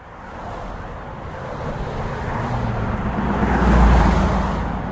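A car driving past, its engine and tyre noise building to loudest about four seconds in, then easing off.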